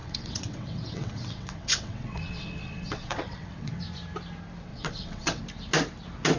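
Crunchy chewing of crispy lechon (roast pork) skin: a series of sharp, separate crunches, the loudest two about five and a half and six seconds in.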